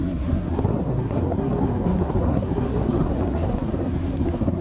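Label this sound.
wind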